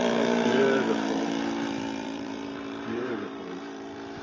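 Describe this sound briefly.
Radio-controlled Hangar 9 P-47 Thunderbolt model with an internal-combustion engine flying circuits.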